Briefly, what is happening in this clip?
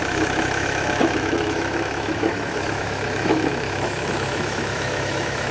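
Yanmar B7 mini excavator's diesel engine running steadily under load as the bucket digs into soil and roots.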